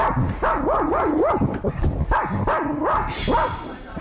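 Spitz barking aggressively at strangers, a rapid string of sharp barks, about two to three a second: territorial alarm barking at visitors in the home.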